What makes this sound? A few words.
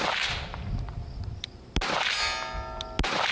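pistol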